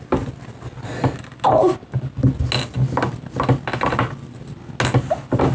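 Scattered small clicks and knocks of handling, with a few brief wordless vocal sounds from a girl. She gives a short laugh near the end, the loudest sound.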